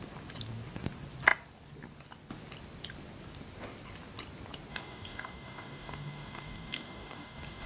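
Close-miked chewing and mouth sounds of someone eating soft cake with a fork, with scattered sharp clicks, the loudest about a second in and again about six and a half seconds in.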